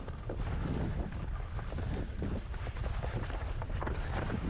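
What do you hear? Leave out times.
Wind buffeting the microphone in a steady low rumble.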